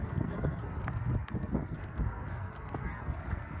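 Strong wind buffeting the microphone with a low rumble, over footsteps on asphalt as people walk across a parking lot. Faint voices come through in places.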